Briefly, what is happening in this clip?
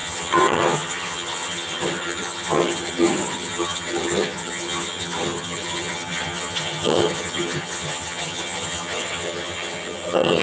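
A spatula stirring thick cauliflower curry in a nonstick pan: irregular scrapes and soft knocks over a steady hiss from the simmering sauce.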